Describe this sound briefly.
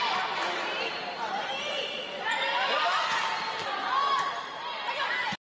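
Volleyball rally in a gym: players and spectators calling and shouting over one another, with a few sharp smacks of the ball being hit.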